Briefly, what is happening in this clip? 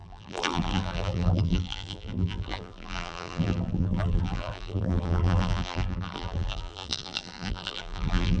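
Shallow seawater sloshing and splashing in uneven surges as someone wades through it working a long-handled crab rake, with wind rumbling on the microphone.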